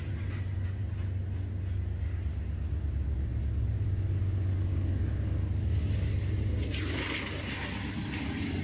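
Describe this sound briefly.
Long diesel-hauled freight train rolling past close by, a steady heavy low rumble.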